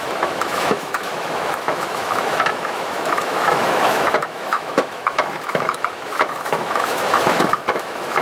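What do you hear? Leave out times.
Hands working the wiring inside a sheet-metal electrical box.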